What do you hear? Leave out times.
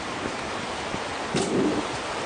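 Steady rush of the Jordan River's flowing water along the bank.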